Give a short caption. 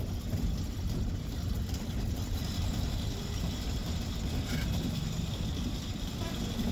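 Bus engine running as the bus moves slowly, heard from inside the cab: a steady low rumble with road and traffic noise around it.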